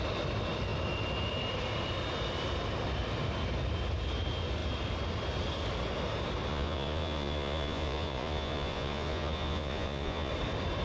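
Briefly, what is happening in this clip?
Boeing 747's jet engines at taxi power.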